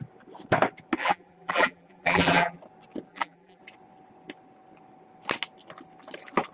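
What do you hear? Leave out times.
Trading cards, clear plastic card holders and a foil pack wrapper being handled and torn open.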